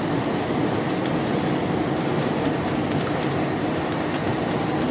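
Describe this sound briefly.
GO Transit bilevel commuter coach in motion, heard from inside.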